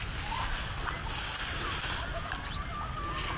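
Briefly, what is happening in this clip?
Outdoor ambience with a steady hiss and a few short, scattered bird chirps.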